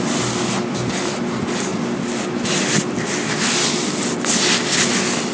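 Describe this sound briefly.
Cotton pad wiped over facial skin: a series of soft, scratchy rubbing strokes, uneven in rhythm.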